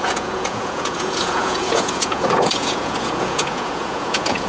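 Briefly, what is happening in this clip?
Car heard from inside the cabin, running quietly.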